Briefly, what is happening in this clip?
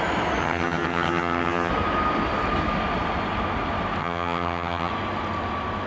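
Diesel multiple-unit train's engine running steadily at the platform.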